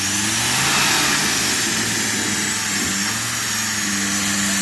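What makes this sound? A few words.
truck engine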